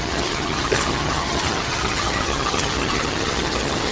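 Steady hiss of light rain, with a faint tap about a second in.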